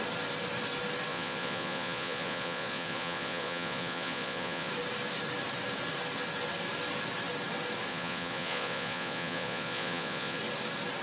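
A CNC milling machine full-slotting P20 steel, about 35 HRC, with a 3/8-inch four-flute AlTiN rougher-finisher end mill at about 1,477 rpm, under flood coolant. The cut makes a steady hissing noise with constant tones running through it.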